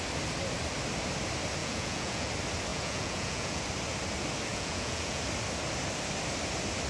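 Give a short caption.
Fast mountain river rushing over rocks in white-water rapids.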